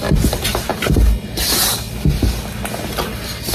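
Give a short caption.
Hands kneading and squeezing a sticky flour dough in a stainless steel bowl: soft squishing and rustling of flour, with a few dull thumps at irregular intervals as the dough is pressed down.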